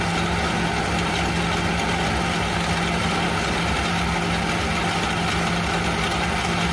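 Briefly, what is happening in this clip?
Vintage Atlas metal lathe running steadily: motor and belt-driven spindle humming while a light finishing pass is taken.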